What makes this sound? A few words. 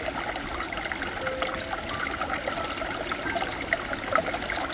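stream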